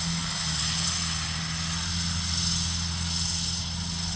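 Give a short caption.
Case MXU 130 tractor's diesel engine running steadily under load while it pulls a fertiliser spreader across the field, a constant low drone.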